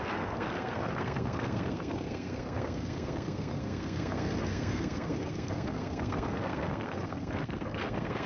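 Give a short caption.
Ural motorcycle's flat-twin engine running steadily while riding along a dirt forest track.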